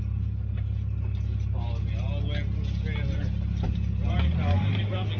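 An engine running steadily with a low drone, its note stepping up slightly about four and a half seconds in.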